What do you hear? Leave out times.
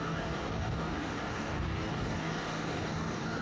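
John Deere 9460R tractor's 15-litre six-cylinder diesel engine running steadily as the tractor drives slowly across gravel.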